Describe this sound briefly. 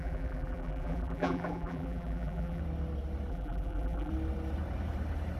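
Sumitomo FA S265 hydraulic excavator's diesel engine running steadily under load while the boom, arm and bucket are worked, its hydraulic tone shifting in pitch as the controls move. Sharp metal clanks come a few times.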